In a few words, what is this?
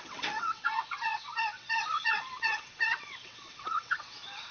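turkey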